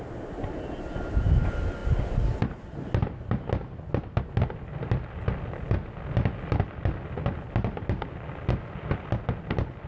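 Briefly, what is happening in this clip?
Fireworks display.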